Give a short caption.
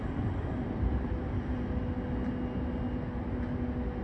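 JR East E231 series 0 commuter train running steadily at speed, heard from inside motor car MoHa E230-18. The wheels rumble evenly on the rails under a steady hum of the traction motors.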